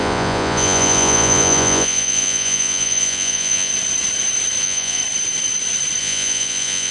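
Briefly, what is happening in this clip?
Shinkansen trains at a station platform: a loud, even rush of train running noise.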